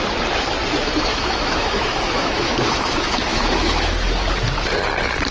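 Seawater washing and trickling over the shore rocks, a steady rushing noise, with a brief louder rustle near the end.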